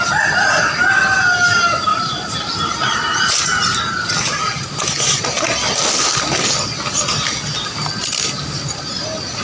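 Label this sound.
rooster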